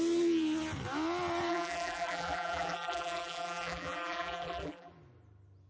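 Dirt bike engine held at high revs as it climbs a steep hill, its pitch dropping and rising again twice, about half a second in and about three and a half seconds in. The sound fades out about four and a half seconds in as the bike goes over the crest.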